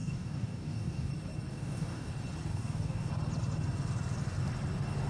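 Steady low rumble of outdoor background noise, with a faint steady high whine and a few brief high chirps.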